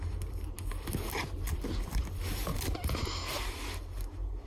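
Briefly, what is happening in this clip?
Plastic pocket pages of a trading-card binder crinkling and rustling under a hand.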